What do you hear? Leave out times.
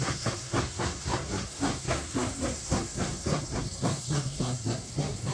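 Pennsylvania Railroad B4a-class 0-6-0 steam switcher No. 643 working past with a short train, its exhaust chuffing in a quick steady rhythm over hissing steam.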